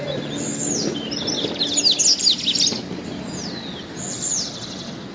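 Several birds calling: repeated high whistled notes that fall in pitch, with a dense flurry of chirps about two seconds in, the loudest part.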